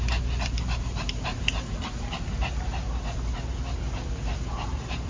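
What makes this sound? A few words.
dog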